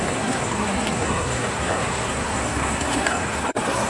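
Vincent screw press running steadily, its drive and turning screw working sewage sludge and cottonseed hulls against the screen, a wet mechanical churning with a low hum. The sound cuts out for an instant near the end.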